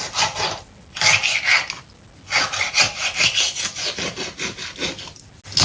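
Kitchen knife cutting through a raw whole chicken on a plastic cutting board. The cutting is faint and comes in three spells, with a thump near the end.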